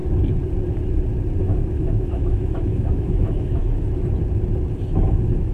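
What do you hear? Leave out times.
Passenger train running at speed, heard from inside the carriage: a steady low rumble of wheels on the rails with a few faint knocks.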